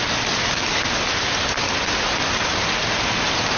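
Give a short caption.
Light, steady rain falling, with scattered single drops ticking close by. A faint low hum runs underneath.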